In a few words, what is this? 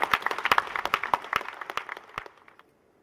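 applause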